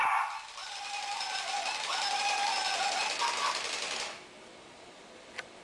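A single sharp dog bark, then the gear motors of a Tekno toy robot dog whirring and grinding steadily for about four seconds as it walks, stopping abruptly.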